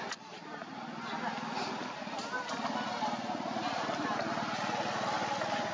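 Outdoor background of indistinct people's voices over the steady running of an engine, with a single sharp click just after the start.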